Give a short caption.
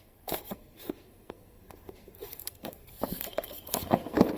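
Cardboard phone box being opened by hand: scattered taps and scrapes.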